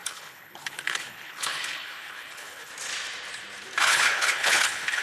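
Stiga table hockey game in play: sharp clicks and knocks of the metal control rods and the puck against the plastic players and boards, with a louder, dense burst of noise about four seconds in.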